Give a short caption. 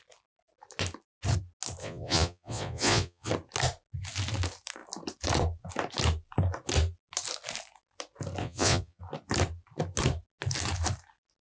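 Hands squeezing and kneading a large lump of glossy slime, giving irregular sharp crackles and pops in quick clusters.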